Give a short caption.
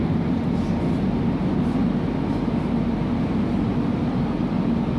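Steady hum and rumble inside the coach of a Mumbai suburban electric local train (EMU), with a strong low hum and no pauses.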